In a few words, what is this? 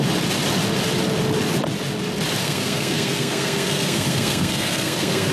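rain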